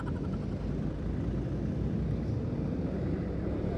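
Steady riding noise from a motor scooter under way: wind rushing over the camera's microphone, with the engine and tyres underneath.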